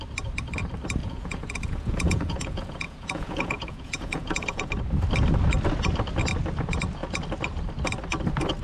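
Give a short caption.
A rapid, continuous run of small mechanical clicks and rattles, like a wheeled cart rolling over fairway grass. Low gusts of wind rumble on the microphone a few times.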